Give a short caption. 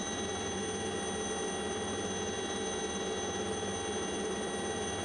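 Aircraft engine running steadily, a loud unbroken drone heard from inside the cabin, with a slow regular beat in its low hum.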